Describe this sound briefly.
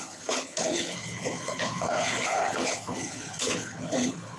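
A metal spoon stirring chopped onions and green chillies in a non-stick pan, clinking and scraping against the pan. A few separate taps come first.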